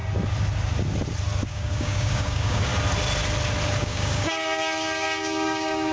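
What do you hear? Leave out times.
BNSF oil train led by SD70MAC diesel locomotives.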